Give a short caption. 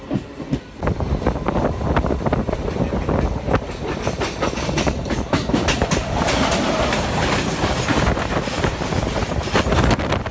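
Wheels of a moving MEMU electric train clattering over rail joints.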